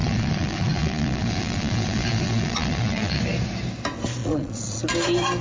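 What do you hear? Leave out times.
Pancake batter sizzling on a hot cast-iron griddle.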